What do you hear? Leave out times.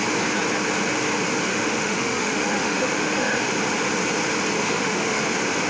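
Diesel engine of a JCB 3DX backhoe loader running steadily under load while the backhoe arm digs, a constant unchanging drone.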